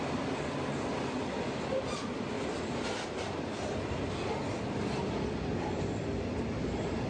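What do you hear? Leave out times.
A long freight train's container wagons rolling past at speed: a steady loud rumble and rattle of wheels on rail, with scattered clicks.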